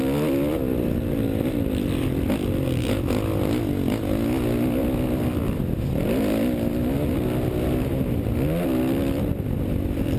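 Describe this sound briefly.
Motocross bike engine revving up and down over and over while being ridden hard.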